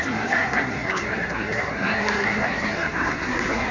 studentski centar
students center, outside of the entrance, in the framework of EBU workshop.